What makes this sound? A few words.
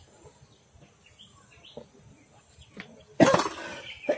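cough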